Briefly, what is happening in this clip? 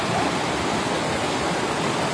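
Flood-swollen mountain river rushing past, a steady, unbroken noise of fast-flowing water.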